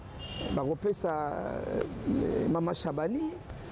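A man speaking in short phrases with pauses: conversational speech only.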